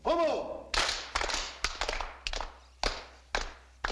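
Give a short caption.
A single shouted call.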